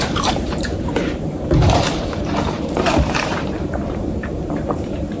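Close-miked chewing of a mouthful of French fries, faint, with many small wet mouth clicks, and a single thump about one and a half seconds in.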